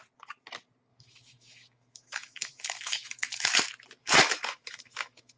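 Trading cards clicked and shuffled against each other, then a foil 2008-09 Upper Deck SPx hockey card pack torn open and its wrapper crinkled, the tearing loudest about four seconds in.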